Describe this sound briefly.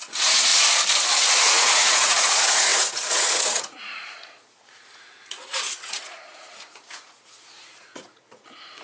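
Steel notched trowel scraping large-format tile mortar across a wall in three long, loud passes, with shorter, quieter scrapes between them.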